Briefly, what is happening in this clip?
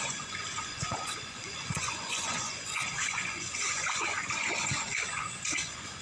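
Light sloshing and splashing of water in a small, shallow rock pool as a worm-baited hand line is jiggled in it, with scattered small taps and clicks.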